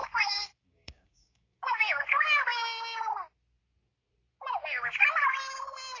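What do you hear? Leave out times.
Squeaky, very high-pitched wordless character voices in four short phrases.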